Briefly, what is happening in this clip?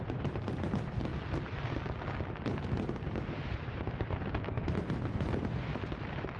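Fireworks barrage: aerial shells bursting in rapid, overlapping succession, a continuous rumble of booms with sharp cracks on top and no pause.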